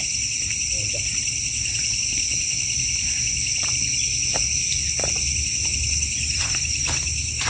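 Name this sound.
insects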